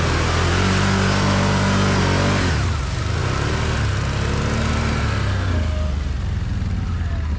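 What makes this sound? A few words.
ATV engine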